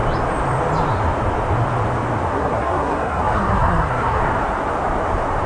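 Boeing 777-300ER's twin GE90-115B turbofans at high power as the jet starts its take-off roll: a steady low rumble of jet engine noise.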